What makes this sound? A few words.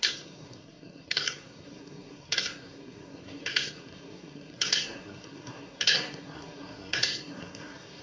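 spoon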